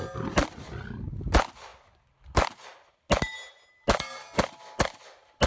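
A string of handgun shots at steel targets, about one every half second to a second, each hit followed by the ringing clang of a steel plate.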